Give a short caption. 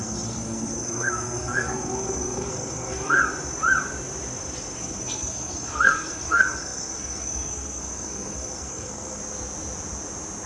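Mangrove pitta calling.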